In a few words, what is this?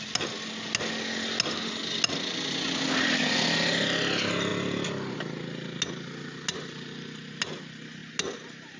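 hammer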